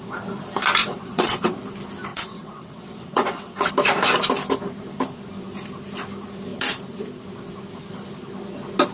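A steel spoon tapping, clinking and scraping against a stainless steel pan of flour in irregular clicks, the sharpest about seven seconds in and again near ten seconds, with a short scraping, rustling stretch around four seconds. A faint steady low hum sits underneath.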